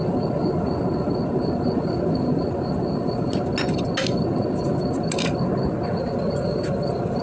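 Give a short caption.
Scattered metal clanks and clicks of hand tools as the output yoke is pried and worked out of a 1965 Corvair transaxle.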